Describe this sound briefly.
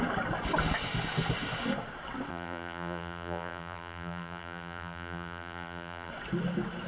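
Scuba diver breathing underwater: a short hiss through the regulator on each inhale alternates with a rough, bubbling burst on each exhale, over several slow breaths.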